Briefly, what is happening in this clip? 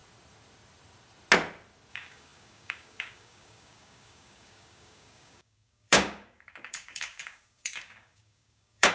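Pool cue tips striking the cue ball and billiard balls clicking against each other, in a run of separate massé trick shots. There are sharp clicks at uneven spacing, some in quick pairs, with a steady hiss over one stretch early on.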